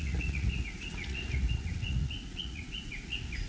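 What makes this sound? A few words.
bird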